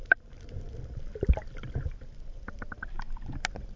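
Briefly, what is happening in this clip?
Underwater sound through a diving camera's housing: water rushing and gurgling in swells, with scattered sharp clicks and several louder knocks from the diver's movement and from handling the speared hogfish and spear.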